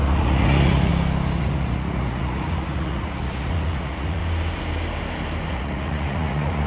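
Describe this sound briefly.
Road traffic passing: motor vehicles go by one after another, with a steady low engine hum underneath.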